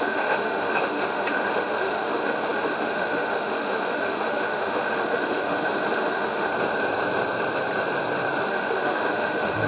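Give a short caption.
Coleman 200A pressurized white-gas lantern burning with a steady hiss.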